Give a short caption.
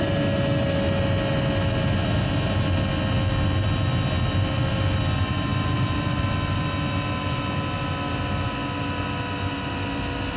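Eberspacher Airtronic 1 diesel air heater in its shutdown cool-down run, its blower fan whining and slowly falling in pitch as it winds down.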